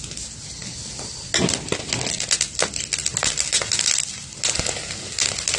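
Irregular sharp crackles and pops from a charcoal grill cooking chicken innards, fat spitting on the hot coals, starting about one and a half seconds in.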